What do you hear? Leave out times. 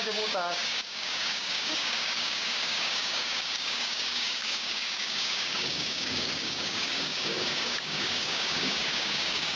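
Heavy rain pouring steadily onto flood water pooled over a driveway, a dense even hiss.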